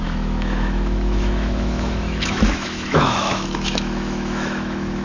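An engine runs steadily throughout with a low, even hum. About two and a half seconds in, there is a sharp knock followed by a short splash as the fishing magnet hits the water.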